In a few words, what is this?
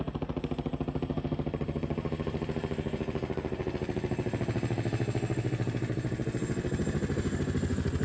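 aircraft engine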